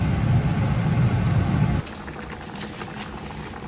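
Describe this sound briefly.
Tomato soup bubbling at the boil in a frying pan, with tongs stirring through it, over a steady low hum.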